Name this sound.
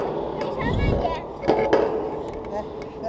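scooter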